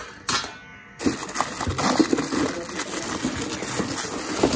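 Hands digging through ice chunks in a styrofoam ice box: two sharp knocks near the start, then a dense, steady crackle and crunch of ice and a plastic bag being handled.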